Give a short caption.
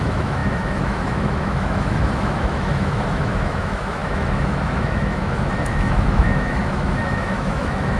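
A heavy crane's engine running steadily with a low rumble under load. A warning beeper sounds in runs of short, evenly spaced beeps that come and go.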